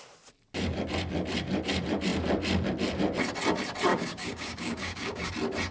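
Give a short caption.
Hand tool worked in back-and-forth strokes against a hard workpiece.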